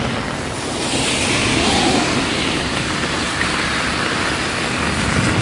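Steady rain falling, with wind buffeting the phone's microphone.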